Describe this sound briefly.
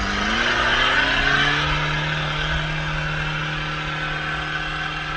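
Off-road pickup's engine under load climbing a muddy slope.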